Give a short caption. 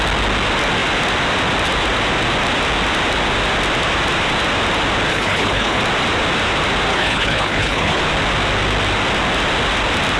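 Loud, steady hiss of radio static, unchanging throughout: the analog FPV video link's audio channel, recorded on the goggles' DVR, carrying noise rather than the micro quadcopter's motors.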